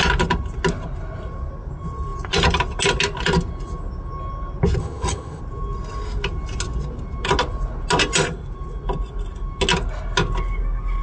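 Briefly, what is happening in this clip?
Steel spanner clinking against the brake pipe nut on the rear wheel cylinder: a scatter of sharp metallic clicks and taps as the nut is worked.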